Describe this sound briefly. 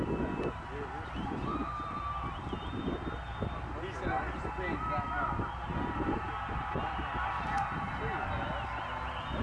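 Two Camaro drag cars run their engines in low, uneven rumbles at the starting line.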